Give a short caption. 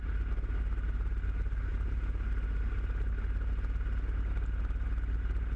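Yamaha FZ-07 parallel-twin motorcycle riding on wet, flooded streets.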